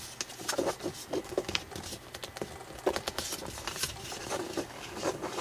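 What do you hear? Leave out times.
Thick coloured drawing paper being folded and creased by hand: irregular rustling with crisp little taps as folds are pressed flat.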